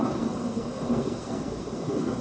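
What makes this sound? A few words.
bowling pins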